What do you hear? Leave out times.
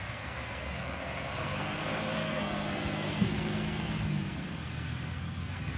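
Garbage truck's engine running as the truck pulls away and turns a corner.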